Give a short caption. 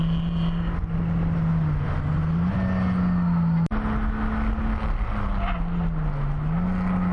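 BMW E30 3 Series race car's engine, heard from inside the stripped cabin while lapping at speed.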